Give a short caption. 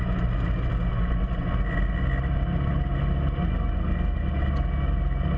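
UTV engine running as the vehicle drives along a dirt track: a steady low rumble.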